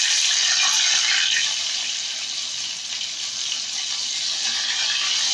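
Flour-coated chicken pieces sizzling and bubbling in hot oil in a frying pan as more pieces are lowered in. The hiss is loudest at first, eases a little about halfway, then holds steady.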